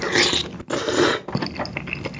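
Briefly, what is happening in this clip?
A plastic spoon mixing rice into budae-jjigae stew with butter in a metal bowl: wet, sticky squelching with many short clicks of the spoon against the bowl.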